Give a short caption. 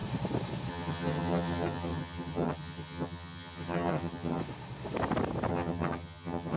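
Passenger train coach running at speed, heard through an open window: a steady rumble of wheels on rails with frequent sharp, irregular clacks, and rushing wind.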